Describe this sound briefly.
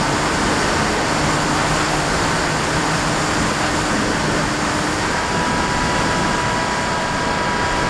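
Small model aircraft's motor and propeller running steadily, heard from on board, with a loud rush of air and water noise.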